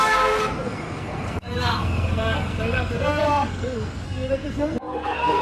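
A vehicle horn toots steadily for about a second, followed by a voice in rising-and-falling phrases over a low hum.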